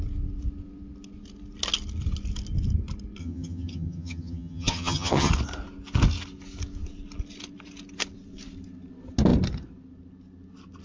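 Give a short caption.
Handling noise in a boat as a barramundi is landed and unhooked: scattered clinks, knocks and rustling.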